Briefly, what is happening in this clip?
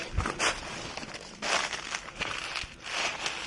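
Dry fallen leaves and twigs crunching and crackling underfoot, with branches rustling against the body, in irregular bursts of steps through forest undergrowth.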